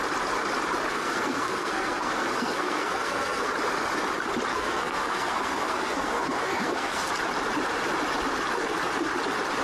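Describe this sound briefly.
Steady rushing of a shallow, rocky stream as the water runs over a small cascade between the rocks.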